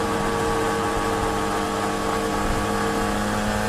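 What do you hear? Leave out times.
1993 Suzuki RGV250 VJ22's jetted two-stroke V-twin, fitted with TYGA parts and VHM heads, running under way at steady revs.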